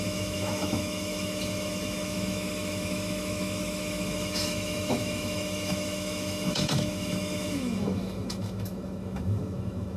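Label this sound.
machine hum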